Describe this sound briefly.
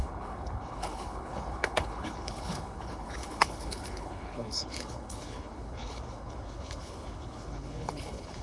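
Footsteps through dry leaves and undergrowth, with scattered sharp cracks of twigs breaking underfoot over a steady rustle of clothing and phone-handling noise.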